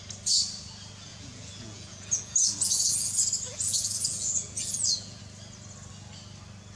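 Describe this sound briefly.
Baby macaque giving short, high-pitched squealing cries: a few single cries.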